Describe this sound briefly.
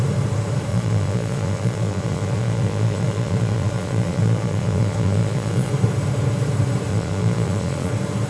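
Steady low hum.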